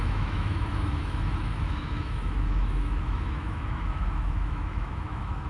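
BNSF diesel-electric locomotive running close by: a steady deep engine rumble with track noise, slowly getting quieter.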